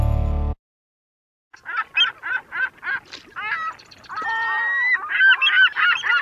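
Geese honking: separate honks about two a second at first, then several birds calling over one another from about halfway through, until the calls stop shortly before the end.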